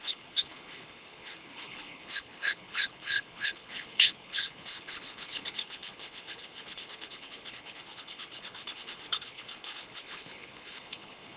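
Bullet nib of a Stampin' Blends alcohol marker scratching faintly on card in short colouring strokes, about three a second. The strokes turn quicker and fainter about halfway through.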